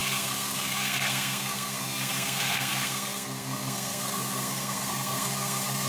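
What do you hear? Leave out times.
Belt grinder running with a steady motor hum, and a hissing rasp each time the edge of a thin sheath piece is pressed against the sanding belt, several times over, trimming the sheath's edge.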